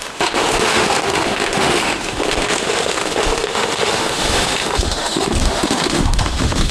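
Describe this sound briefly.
Plastic biscuit wrappers crinkling and tearing as packets are opened, with hard biscuits clicking and clattering as they are tipped into a steel bowl.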